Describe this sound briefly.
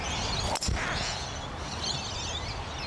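Golf driver striking a ball off the tee.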